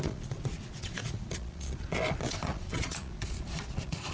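Origami paper rustling and crinkling in short, irregular crackles as fingers fold and crease it against a tabletop.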